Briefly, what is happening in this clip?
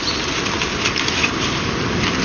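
Aluminium foil and a thin plastic bag crinkling as a wrapped snack is unwrapped by hand, in faint, irregular bursts.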